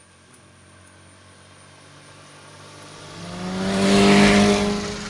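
A motorbike passing close on a wet road. Its engine note and tyre hiss grow louder to a peak about four seconds in, then fade as it moves away.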